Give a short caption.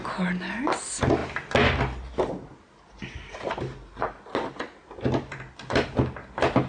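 An envelope punch board punching fold notches into patterned card stock: a string of irregular sharp clicks and thunks, with the card rustling and sliding on the desk between punches.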